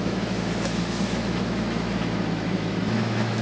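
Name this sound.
tractor engine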